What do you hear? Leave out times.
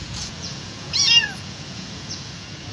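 Tiny abandoned kitten meowing loudly.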